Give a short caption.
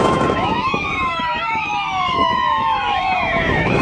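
Tyres of a BMW squealing in rising and falling waves while it is driven hard through autocross cones, with the engine running hard underneath, heard from inside the cabin.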